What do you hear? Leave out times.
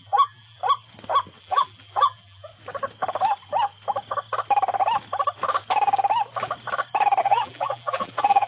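White-breasted waterhen calls.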